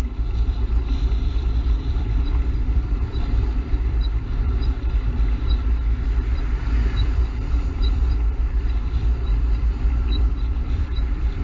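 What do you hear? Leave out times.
Steady low rumble of wind buffeting a camera microphone on an e-bike moving at speed, mixed with the noise of highway traffic passing alongside.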